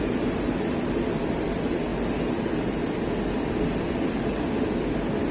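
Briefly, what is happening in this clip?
Coaches of an express passenger train passing close by at speed: a steady rumble of wheels on the rails and coach running gear.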